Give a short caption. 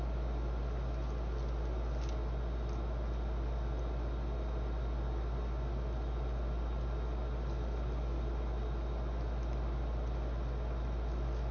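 A steady low background hum, with faint crinkling and squishing as clear plastic wrap is laid over wet acrylic paint and pressed down by hand.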